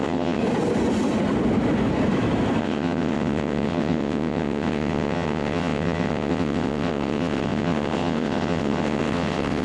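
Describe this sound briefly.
Norfolk Southern freight train's double-stack intermodal cars and a covered hopper rolling past close by: a steady, loud rumble of steel wheels on rail, with a few sharp clicks.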